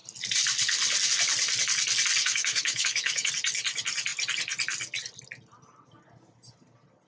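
Ice rattling inside a cocktail shaker being shaken hard, a fast, even rattle that stops about five seconds in.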